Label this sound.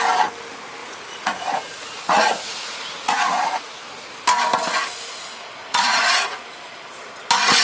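ladle stirring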